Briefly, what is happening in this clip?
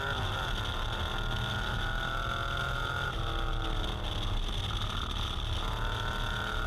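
Race-prepared 1963 Chevy Nova SS with a Borla exhaust accelerating hard up a hill-climb course.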